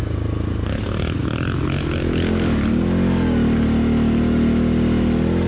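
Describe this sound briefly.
ATV engine running under riding load, its speed rising and falling repeatedly as the throttle is worked, with scattered knocks and rattles over rough ground.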